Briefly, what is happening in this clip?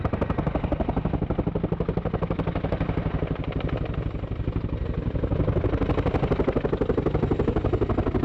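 Boeing CH-47 Chinook tandem-rotor helicopter approaching and passing low overhead, its rotors giving a rapid chopping blade slap.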